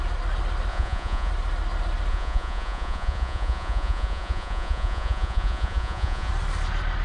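Yamaha MT-01's 1670 cc V-twin engine idling steadily.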